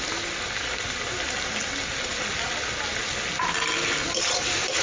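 Ol data (elephant-foot-yam stems) frying in an aluminium karahi with a steady sizzle. From about three and a half seconds in, a metal spatula scrapes and knocks against the pan as it is stirred.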